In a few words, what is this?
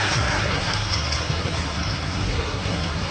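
applause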